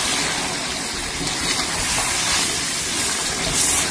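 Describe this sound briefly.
Chicken pieces frying in oil in a steel pan, a steady sizzle, as tomato paste is scraped in off a wooden spatula and stirred.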